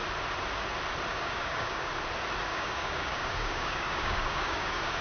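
A steady hissing rush of noise, even throughout, with no separate knocks or clicks.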